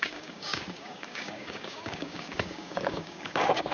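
Footsteps of several people walking down a dirt trail, about two steps a second, with faint voices, louder near the end.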